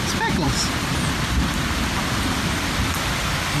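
Rain pouring steadily, with one short sharp click about three seconds in.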